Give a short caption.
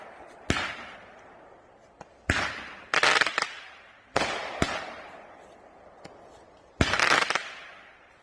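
World Class Beyond The Glory 5-shot roman candles firing, several going at once.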